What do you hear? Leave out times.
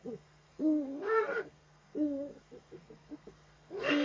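Eurasian eagle-owl calling at its nest.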